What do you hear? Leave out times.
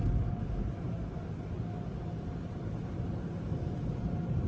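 Automatic tunnel car wash heard from inside the vehicle's cabin: a steady low mechanical rumble.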